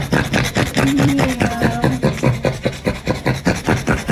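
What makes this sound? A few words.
dog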